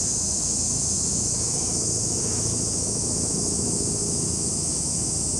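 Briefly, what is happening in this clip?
Steady, unbroken high-pitched chorus of insects, a few faint ticks and short faint calls over it.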